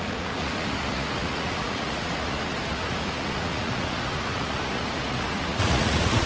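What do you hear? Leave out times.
Steady rushing noise of a large waterfall.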